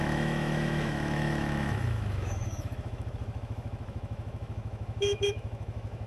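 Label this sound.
vehicle engine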